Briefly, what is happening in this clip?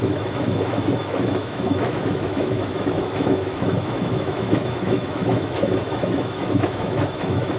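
Siemens Siwamat IQ front-loading washing machine turning its drum during the wash: a steady motor hum and whine under wet laundry tumbling and sloshing with small knocks.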